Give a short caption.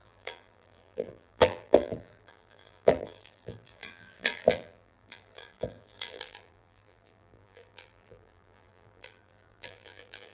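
Hands mixing wet bread dough in a stainless-steel mixing bowl.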